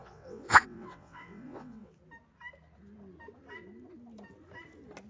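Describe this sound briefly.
Several king pigeons cooing over one another, in repeated rising-and-falling coos.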